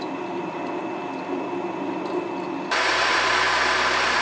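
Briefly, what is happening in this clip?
Workshop power tools running in a series of cut-together sections.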